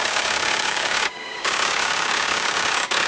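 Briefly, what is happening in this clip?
Inside an HH-60 Pave Hawk helicopter's cabin, the helicopter's steady high whine.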